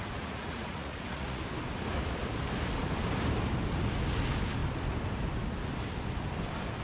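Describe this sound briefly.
Ocean surf churning and washing against the jetty's rocks, with wind rumbling on the microphone.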